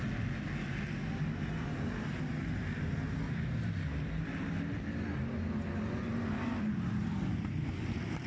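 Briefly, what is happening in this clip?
Several F1 stock car engines racing together, a loud continuous mix of engines revving up and down as the cars accelerate out of the bends and pass by.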